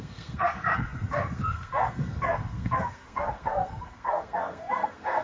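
Belgian Malinois puppy barking over and over, about a dozen short yapping barks at roughly two to three a second.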